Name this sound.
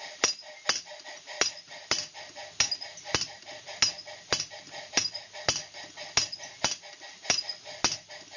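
model steam hammer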